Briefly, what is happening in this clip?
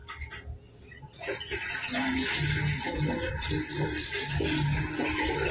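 Buttermilk poured from a small steel cup through a plastic strainer into a steel pot.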